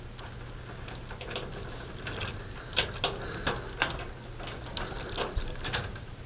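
Hands handling and bundling the lead wires of a fluorescent ballast: scattered small clicks and rustles of the stiff wires and plastic push-in connectors, over a low steady hum.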